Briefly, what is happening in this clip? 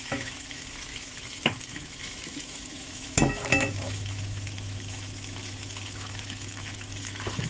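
Noodles, egg and meat sizzling in a wok as they are stir-fried and tossed with wooden chopsticks. Now and then there is a sharp knock of the chopsticks against the pan.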